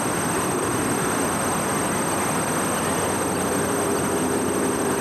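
Steady outdoor ambience at the waterside: an even rushing noise, with a faint steady hum between about three and a half and five seconds in.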